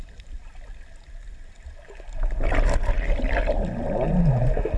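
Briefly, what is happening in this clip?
Muffled underwater sound picked up through an action camera's waterproof housing: water sloshing and bubbling against the case.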